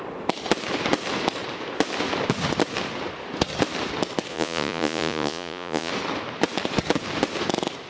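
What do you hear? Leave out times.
Fireworks display.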